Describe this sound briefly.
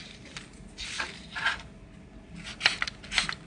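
Black marker drawing on paper: a few short scratchy strokes and some sharp ticks as the pen tip meets and leaves the sheet.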